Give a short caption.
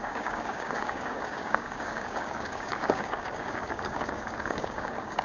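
Bicycle rolling along a forest track covered in dry fallen leaves: a steady rustling of tyres over leaves and dirt, with scattered sharp knocks and rattles from bumps in the track.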